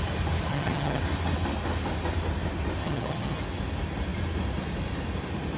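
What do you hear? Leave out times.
CSX local freight train passing at close range.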